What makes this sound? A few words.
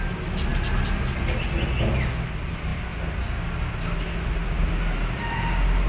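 animal chirps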